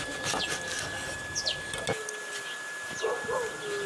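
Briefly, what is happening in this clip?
Chef's knife chopping green onions on a wooden cutting board.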